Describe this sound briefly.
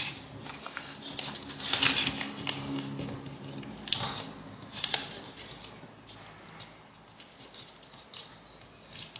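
A sheet of origami paper being folded and pressed into creases by hand: irregular rustles and crinkles of the paper with fingers sliding along the folds.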